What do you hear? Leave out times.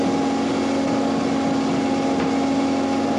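A tourist tram running along the rails: a steady, loud engine drone with a held whine over a rushing noise.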